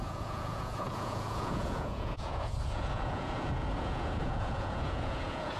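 Pressure washer wand spraying: a loud, steady rushing of the water jet that starts suddenly right at the beginning and dips briefly about two and a half seconds in.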